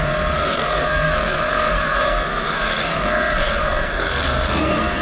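Electric dog grooming clippers with an 8.5 blade running with a steady buzz while shaving a matted coat.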